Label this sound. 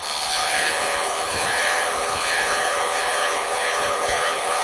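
pet clipper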